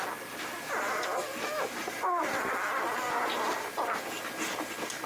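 Newborn vizsla puppies squeaking, grunting and whining as they nurse, many small overlapping calls, with one louder whine about two seconds in.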